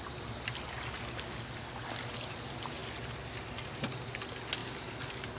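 Water trickling and splashing, with scattered light clicks and one sharper click a little under five seconds in.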